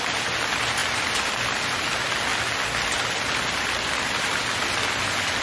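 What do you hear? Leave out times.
Steady hiss of falling rain.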